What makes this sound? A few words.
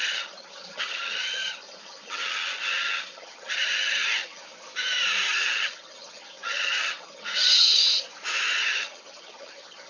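cockatoo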